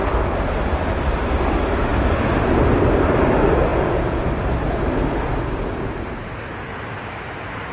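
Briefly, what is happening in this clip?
Boeing 747-400 freighter's jet engines at takeoff thrust as it lifts off, loud and slowly fading.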